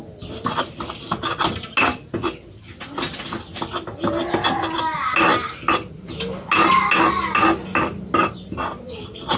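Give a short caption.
Pestle (ulekan) grinding ingredients into a paste in a cobek mortar: irregular scraping rubs punctuated by sharp knocks of the pestle against the mortar.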